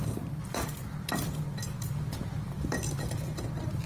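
Sharp metallic clinks and knocks from butchering tools working on a pig carcass, about five of them spaced a second or so apart, over a steady low hum.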